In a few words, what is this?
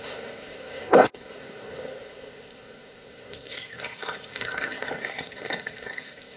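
pouring milk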